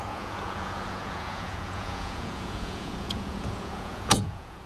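A small boat's motor hums steadily, with wind on the microphone. A single sharp click comes about four seconds in, and after it the rumble drops quieter.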